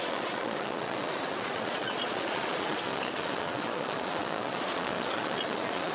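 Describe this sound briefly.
Loaded freight train's wagons rolling past close by: a steady clatter of steel wheels on the rails with clickety-clack over the rail joints.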